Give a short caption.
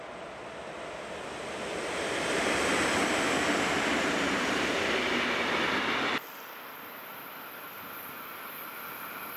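Swiss electric trains passing, in three abruptly cut shots. First a freight train headed by Re 6/6 locomotives grows loud as it goes by. Next a Re 4/4 II hauling passenger coaches builds to a peak, with a high-pitched wheel squeal. Last comes a quieter, steady rumble of an Re 420 locomotive moving through a yard.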